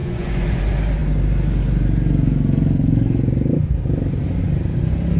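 Low, muffled engine rumble of slow-moving traffic heard from inside a car, with a tour bus and motorcycles moving close alongside. The rumble swells in the middle and dips briefly about three and a half seconds in.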